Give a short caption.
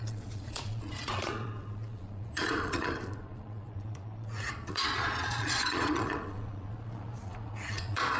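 Hand tools handled on a steel plate and bench while marking out: a steel square and tape measure clinking and sliding on the steel, and chalk scraping lines across the plate, in several short bursts. A steady low hum runs underneath.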